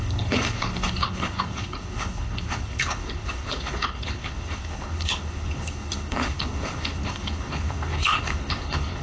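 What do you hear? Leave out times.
A person chewing mouthfuls of crisp, sweet red grapes in a thick, high-protein creamy dessert.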